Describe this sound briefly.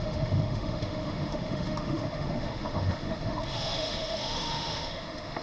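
A scuba diver breathing through a regulator underwater.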